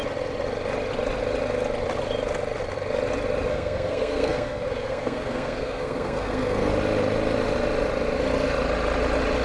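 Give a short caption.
BMW G310GS single-cylinder motorcycle engine running steadily while riding a rough dirt track, with road rumble underneath.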